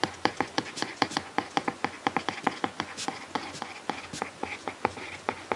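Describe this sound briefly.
Apple Pencil tip tapping and scratching on an iPad Pro screen fitted with a paper-like matte protector.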